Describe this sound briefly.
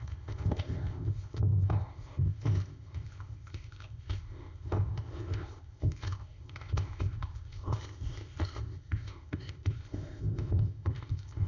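Utensil knocking and scraping against a mixing bowl as flour is folded into cake batter, in irregular taps and scrapes, over a steady low hum.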